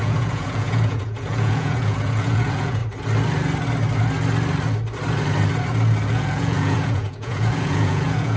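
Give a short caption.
Longarm quilting machine running and stitching continuously while free-motion quilting feathers in its stitch-regulated cruise mode.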